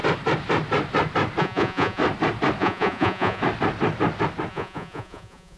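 Steam locomotive exhaust beating fast and evenly, about six chuffs a second, fading away about four and a half seconds in.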